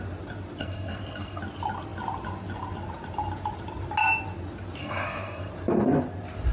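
Wine glugging from a bottle of Chablis into a wine glass. About three and a half seconds in there is a sharp, ringing clink of glass. A couple of seconds later comes a loud knock as the bottle is set down on the stone worktop.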